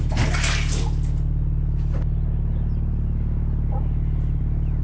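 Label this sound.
drone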